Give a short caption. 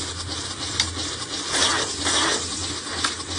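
Soft rustling and scattered light clicks as a kitten paws at a smartphone screen held in a person's hands.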